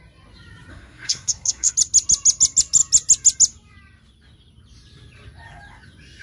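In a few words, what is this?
nuthatch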